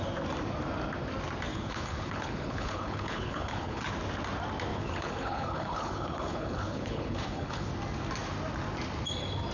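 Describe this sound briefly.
Table tennis balls clicking off paddles and tables in quick, irregular taps, from several tables at once, over background voices.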